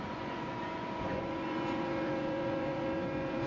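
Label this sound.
hydraulic baler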